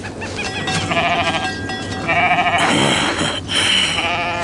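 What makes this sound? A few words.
goat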